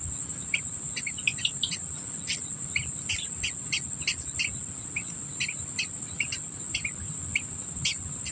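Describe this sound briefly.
Steady high-pitched insect drone, cricket-like.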